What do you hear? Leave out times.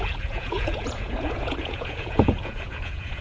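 Kayak paddle strokes dipping into calm lake water, with splashing and water dripping and trickling off the blades, in an irregular rhythm.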